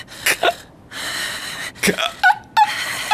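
A man's breathy laughter and gasps. There is a long breathy hiss about a second in, followed by several short, squeaky, high-pitched bursts.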